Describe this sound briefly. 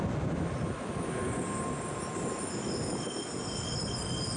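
A Tokaido Shinkansen train moving through the station.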